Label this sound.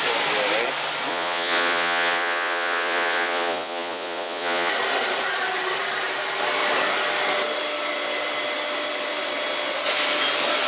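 shop machinery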